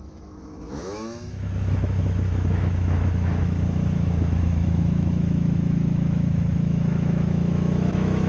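Motorcycle engine running steadily while riding, picked up by a camera mounted on the bike. It comes in loud about one and a half seconds in, after a brief falling sweep, and holds an even pitch.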